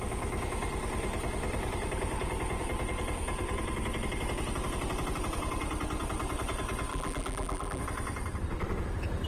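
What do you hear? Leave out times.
Auto rickshaw's small single-cylinder engine running with a rapid, steady putter, heard from inside the open cabin as it rides along.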